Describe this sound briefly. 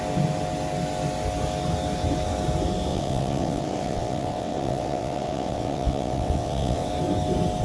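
Pressure washer running, its motor and pump giving a steady hum under the hiss of the water jet spraying onto a car's bodywork to rinse off snow foam.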